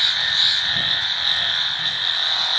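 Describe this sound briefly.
Angle grinder with a sanding disc running steadily with a high whine, sanding down a wooden handle with a rasping hiss.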